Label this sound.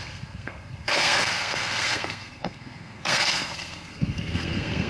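machete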